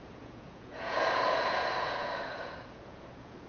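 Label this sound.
breathing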